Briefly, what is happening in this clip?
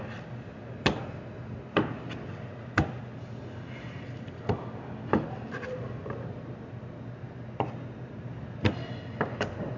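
Knife cutting and trimming steaks on a plastic cutting board.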